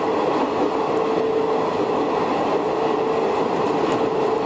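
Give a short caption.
Shin-Keisei 100-series electric train with nose-suspended traction motors running along the line, heard from inside the car: a steady growl of motor and gears over wheel-on-rail noise.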